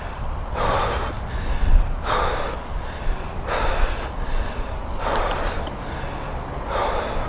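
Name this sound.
breathing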